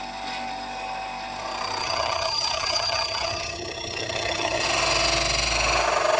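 A bench grinder runs with a steel file held to its wheel. About one and a half seconds in, the sound changes to a harsh, rising scraping: a hand file is held against an aluminium pulley spun by an electric motor, turning the pulley true.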